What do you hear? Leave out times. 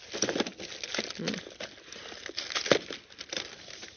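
Rummaging through crinkly material.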